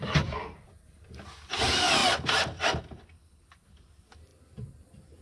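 Cordless drill running for just under a second about one and a half seconds in, driving a hinge screw into a wooden cabinet lid, with knocks and clicks of the panels being handled around it.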